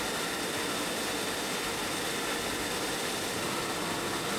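Steady hissing rush of machine-shop machinery, with a faint steady high tone over it.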